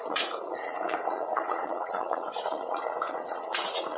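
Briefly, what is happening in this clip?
Thick chana masala gravy bubbling at a boil in an open aluminium pressure cooker, stirred with a steel ladle that clicks against the pot now and then.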